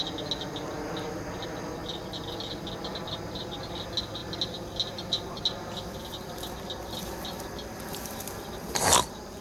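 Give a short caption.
Night chorus of frogs and insects.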